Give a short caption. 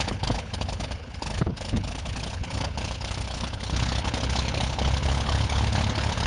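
A Van's RV-8's four-cylinder horizontally opposed aircraft engine running just after its first start, propeller turning.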